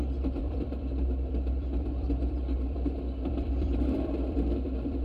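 Railroad speeder (track motorcar) travelling along the rails: its small engine runs with a steady drone over a low rumble of steel wheels rolling on the track.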